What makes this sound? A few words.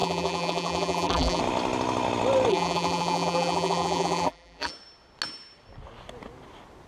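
chainsaw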